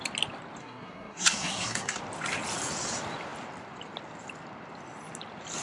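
Shallow water sloshing and splashing, swelling louder twice, with scattered small clicks.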